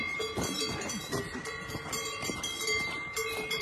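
Cowbells on grazing cows clanking at uneven intervals, each strike ringing on in a steady tone.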